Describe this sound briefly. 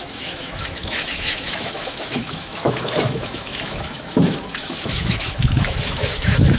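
Water from a garden hose splashing and trickling over a wooden box as it is rinsed and rubbed down by hand. A few short knocks break the splashing.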